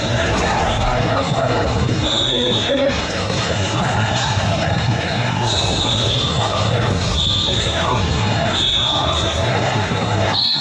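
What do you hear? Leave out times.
Echoing din of a large gym during volleyball play: many voices talking and calling at once, with repeated short, high sneaker squeaks on the hardwood court and thuds of the ball being struck and bouncing.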